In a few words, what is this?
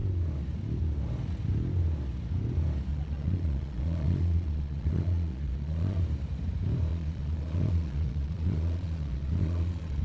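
motorcycle engine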